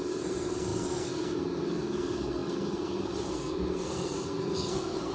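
Electric drive motors and gearboxes of a radio-controlled D11 bulldozer model whining at a steady pitch as it pushes a mound of dirt.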